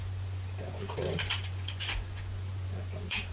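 Click-type torque wrench ratcheting and clicking as the main bearing cap bolts are brought up to torque, with light metal clinks. Two sharp clicks close together near the end are the wrench breaking over at its set torque. A steady low hum runs underneath.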